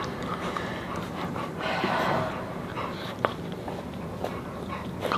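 Rottweiler puppy sniffing and licking at a person's face up close: soft breathy snuffles, a longer breathy rush about one and a half seconds in, and a few small wet clicks.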